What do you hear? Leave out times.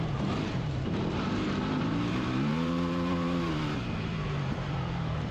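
Off-road vehicle engine heard up close, revving up and dropping back again and again as it accelerates and changes gear.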